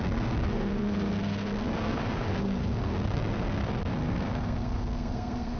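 Cheerson CX-20 (Quanum Nova Pro) quadcopter's brushless motors and propellers droning in flight, heard from on board with heavy wind rush on the microphone. The motor hum changes pitch as the drone manoeuvres, settling on a slightly higher steady tone about four seconds in.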